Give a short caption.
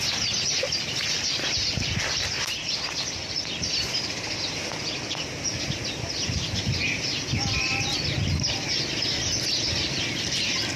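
Birds chirping over a steady high outdoor hiss.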